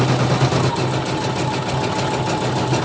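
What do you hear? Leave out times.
Elnoss portable computerized embroidery machine stitching a design, its needle hammering in a fast, even rhythm over a steady motor hum.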